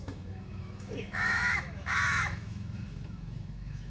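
A crow cawing twice in quick succession, two loud calls about 1.3 and 2 seconds in.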